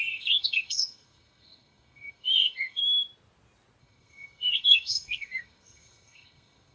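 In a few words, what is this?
songbird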